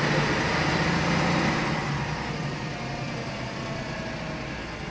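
Scania K113CRB bus's 11-litre diesel engine running under power, heard from inside the passenger saloon; it is loudest for the first two seconds and then eases off.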